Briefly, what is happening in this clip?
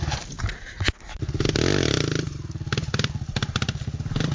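Kawasaki KLX dirt bike's small single-cylinder four-stroke engine running as the bike rides off along a dirt trail. The engine pitch rises and falls with the throttle.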